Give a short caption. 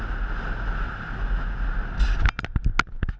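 Steady rush of wind over the microphone mixed with the running noise of a moving vehicle on the road.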